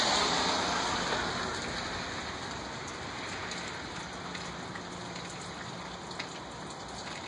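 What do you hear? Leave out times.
Steel coat-hanger wire sizzling with a steady hiss as it burns and sparks under the heavy current of a rewound microwave-oven transformer.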